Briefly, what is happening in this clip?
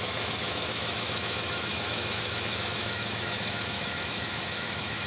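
Several diesel-electric freight locomotives of a Union Pacific manifest train running past at close range, their engines droning steadily over the rumble of wheels on rail, with a grade-crossing bell dinging regularly.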